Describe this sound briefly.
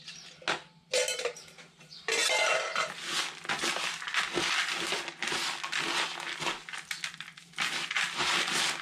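Hand stirring and kneading a damp mix of fishing pellets, hempseed and groundbait in a plastic bucket: a dense gritty rattle and crunch of many small grains.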